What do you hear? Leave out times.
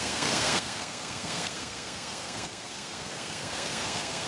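Whitewater of a river falls rushing steadily, a thick, even roar of pouring and churning water.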